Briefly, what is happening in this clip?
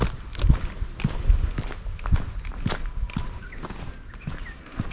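Footsteps of a person walking at a steady pace on a paved footpath, a regular series of short scuffing steps, over a low rumble.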